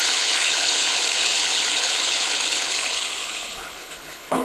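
Sirloin sizzling in a hot frying pan as teriyaki sauce is poured onto it: a loud hiss flares up at once, holds for a few seconds, then dies away. A single knock comes near the end.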